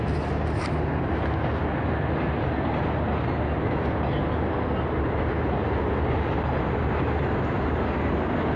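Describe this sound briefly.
Indian Railways passenger coaches rolling past along a platform: a steady rumble of steel wheels on the rails, with irregular clacks as the wheels cross rail joints.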